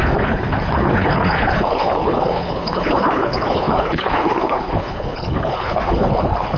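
Wind buffeting the microphone over choppy sea water sloshing against a jetski hull, with one sharp knock about four seconds in.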